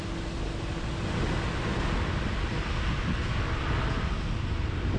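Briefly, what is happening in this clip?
Car driving: steady road and wind rumble.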